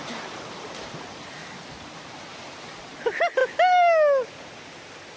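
Waterfall stream rushing steadily over rocks. About three seconds in, a person's voice gives a few short yelps and then one long falling shout, louder than the water.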